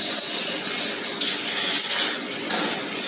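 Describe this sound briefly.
Road bike drivetrain turned by hand at the crank: the chain runs over the front chainring and rear cassette with a metallic clinking hiss that comes in uneven surges.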